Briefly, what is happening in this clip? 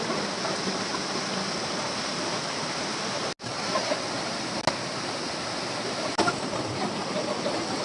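Rushing water of a monsoon waterfall cascading over rocks.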